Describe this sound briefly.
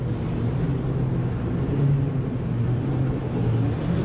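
Steady low rumble and hum of a moving walkway in motion, heard while riding it, with the echoing noise of a long airport tunnel.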